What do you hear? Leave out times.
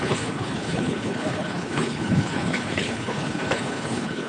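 Running noise of a suburban electric multiple-unit train heard from on board: a steady rumble with wheels clattering over rail joints and points, and a thin steady whine above it.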